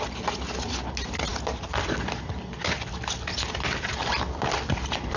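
A deck of thick tarot cards being handled and drawn from, with irregular sharp clicks and short rustles as cards slide against one another and are laid down.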